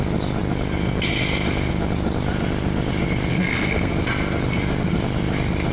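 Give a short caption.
Épée fencers' footwork on a wooden sports-hall floor over a steady hall hum.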